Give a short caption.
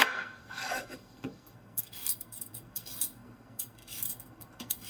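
Kitchen knife cutting zucchini and carrots on a plastic cutting board.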